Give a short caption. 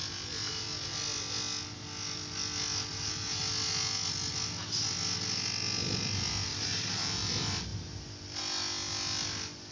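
Small bench grinder running steadily, its wheel grinding and polishing a kukri's wooden handle and metal bolster, a motor hum under a high hiss of abrasion.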